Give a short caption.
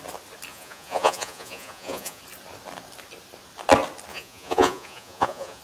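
Close-miked eating sounds of bossam and kimchi.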